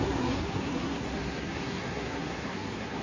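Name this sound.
ocean waves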